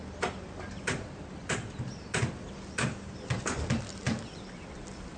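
A series of sharp clicks, about one every half second, bunching into a quick run of four about two-thirds of the way through, then stopping.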